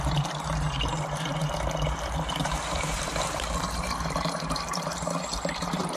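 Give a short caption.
Filtered water poured in a thin, steady stream from a camping cook pot into a plastic bottle, trickling as it fills.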